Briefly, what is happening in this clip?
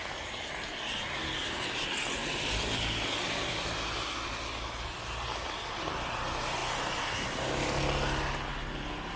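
Cars driving past on a wet street.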